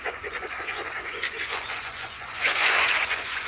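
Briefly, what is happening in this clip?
A mother dog and her puppies eating off the ground: faint, quick, rapidly repeated eating and breathing sounds.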